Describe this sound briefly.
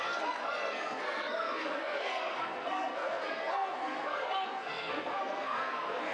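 Crowd chatter echoing through a gymnasium during a basketball game, with a basketball being dribbled on the hardwood court.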